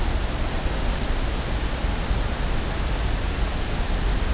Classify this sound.
Soundscapes > Nature